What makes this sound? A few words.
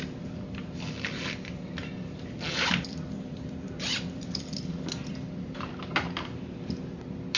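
cosmetic bottles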